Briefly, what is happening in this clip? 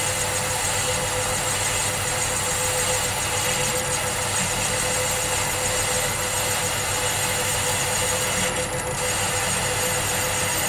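Small metal lathe switched on and running steadily, its motor and gear train giving a constant whine with several fixed tones.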